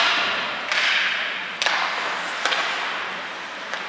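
Ice hockey play: skate blades scraping the ice in two hissing bursts, one at the start and one about a second in. Then come two sharp clacks of stick and puck, less than a second apart.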